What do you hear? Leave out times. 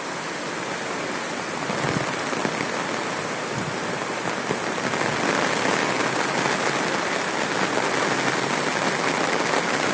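Heavy rain pouring onto a wet, puddled street.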